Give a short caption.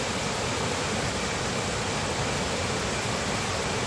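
Rocky forest stream rushing steadily over stones, a constant, even water noise.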